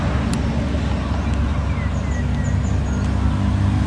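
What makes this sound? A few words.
engine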